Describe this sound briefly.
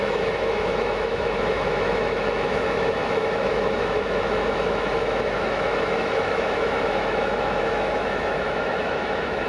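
CFR Marfă class 40 (060-EA, LE 5100 kW) electric locomotive running light.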